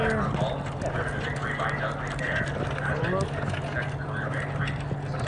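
People talking at a distance over a steady low hum, with scattered faint clicks.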